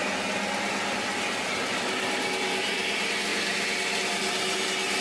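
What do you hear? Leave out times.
Truck's 5.3-litre V8 running under way, a steady drone with slowly shifting pitch over road and wind noise.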